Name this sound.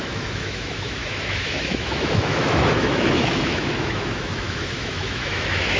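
storm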